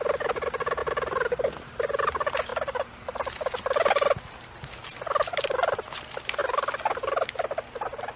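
Stoat (Mustela erminea) giving a rapid pulsed chatter in about five bouts, the loudest about three and a half seconds in.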